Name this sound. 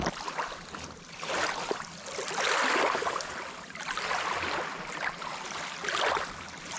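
paddle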